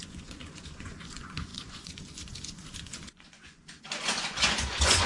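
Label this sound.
dog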